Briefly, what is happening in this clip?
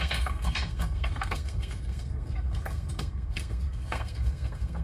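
Motor wires being worked by hand through an electric scooter's deck.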